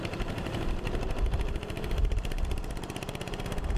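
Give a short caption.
Tractor engine running under load while it drags a rotary tiller through flooded mud, with a wavering whine over the engine note.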